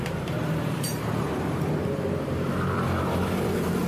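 An engine running steadily, its pitch rising about three seconds in, with a single sharp metallic clink about a second in.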